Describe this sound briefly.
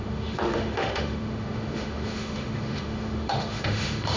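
Metal utensils clinking and scraping against a stainless-steel wok and a metal tray while noodles in broth are stirred.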